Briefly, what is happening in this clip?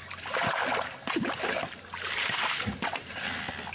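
Yabby pump (nipper pump) being worked in shallow water over wet sand: irregular splashing and sloshing of water and sand, several splashes in a row.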